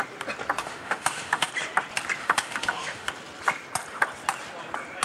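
Table tennis rally: a celluloid ball clicking sharply off the rackets and the table in quick, irregular succession, several hits a second.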